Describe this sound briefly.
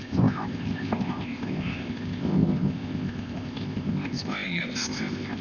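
Steady drone of a fire brigade's portable fire pump engine running during a competition run.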